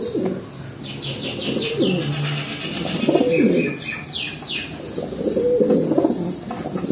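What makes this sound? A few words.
pigeon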